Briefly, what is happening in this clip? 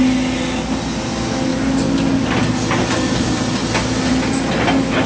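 Excavator engine and hydraulics working under load, heard from inside the operator's cab: a steady hum that swells and eases as the boom and bucket move, with a few scattered knocks.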